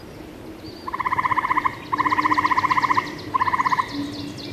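A frog calling in three rapid pulsed trills, each lasting about a second or less, the last one shorter, with faint bird chirps above them.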